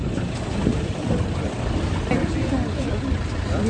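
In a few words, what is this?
vehicle engine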